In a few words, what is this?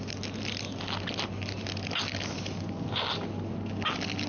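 cat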